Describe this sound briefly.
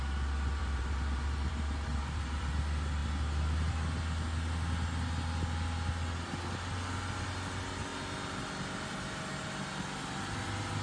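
Isuzu NPR Pro's 4,778 cc 4HL1-TC four-cylinder turbo-diesel engine running and being revved, heard from inside the cab.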